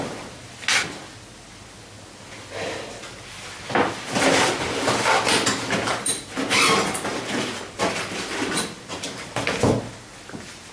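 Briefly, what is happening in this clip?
Irregular knocks, clinks and rustles of things being handled at a kitchen table: keys put down on the tabletop and a wallet pulled out of a bag.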